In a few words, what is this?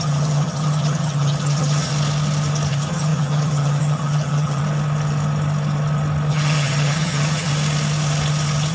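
frying oil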